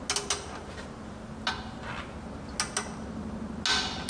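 Ratchet wrench on a car's oil drain plug, its pawl clicking in short, irregular runs as the handle is swung back and forth, with the loudest click near the end.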